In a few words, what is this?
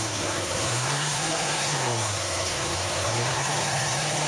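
car engine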